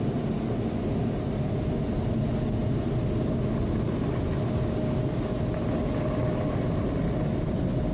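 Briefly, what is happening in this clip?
Automatic car wash dryer blowers running, a loud steady rush of air with a steady hum, heard from inside the car.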